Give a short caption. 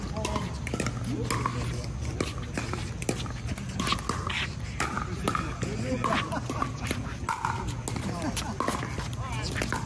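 Pickleball paddles striking a plastic pickleball in a rally, a string of sharp, irregular pops, some of them from games on the neighbouring courts.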